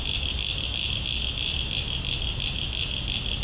Soundscapes > Nature
Lake Sounds at Night - Rain at End